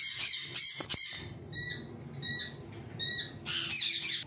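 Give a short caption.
Alexandrine parakeet calling loudly, harsh repeated screeches in long runs.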